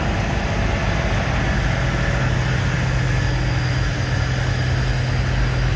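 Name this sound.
truck engine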